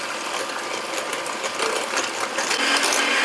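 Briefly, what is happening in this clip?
Electric hand mixer running, its beaters creaming soft margarine, sugar and eggs in a glass bowl. The motor is steady.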